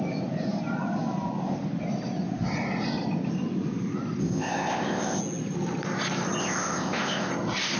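Insects trilling steadily at a high pitch over a low outdoor hum, with a few short bird chirps in the second half.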